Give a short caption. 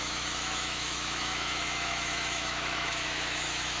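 Angle grinder grinding steel, running loud and steady.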